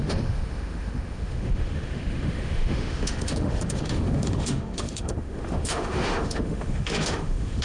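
Truck engine running with a steady low rumble, with sharp metallic clicks and rattles over it that come thick and fast from about three seconds in.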